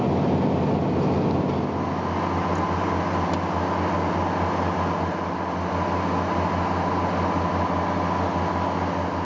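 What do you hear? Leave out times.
Reverse-circulation drill rig's diesel engine and machinery running steadily.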